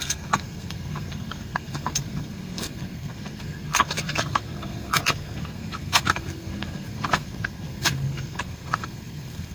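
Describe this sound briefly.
Irregular sharp clicks and snaps of a Tenda F3 router's plastic case being pried open with a thin tool, its snap-fit clips popping loose one by one along the edges.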